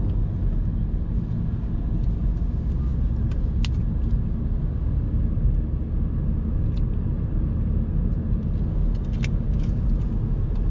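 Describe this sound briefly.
Renault Megane 4 driving along: a steady low rumble of engine and road noise, with a few light clicks now and then.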